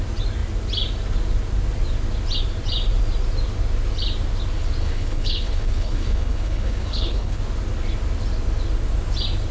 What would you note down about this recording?
morgens im garten, emsige natur, leichte winde, fieldrecordings international: social ambiences, topographic fieldrecordings